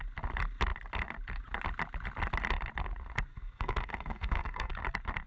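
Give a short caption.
Quad bike (ATV) being ridden: the engine runs under a heavy, ragged rush of wind and rumble on the microphone, jolting unevenly throughout.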